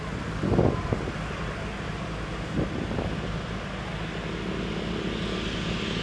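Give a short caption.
Jet airliner's twin turbofan engines running as it rolls along the runway, growing louder.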